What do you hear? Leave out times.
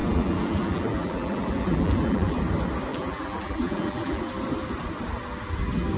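Steady rain falling on wet pavement, with a light-rail tram running past along the street.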